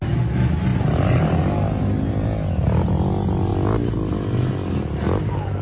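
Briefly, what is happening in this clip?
Off-road buggy's engine revving up and down under load as it climbs a steep muddy bank with its front rearing up, with a few sharp knocks from the chassis and tyres on the dirt.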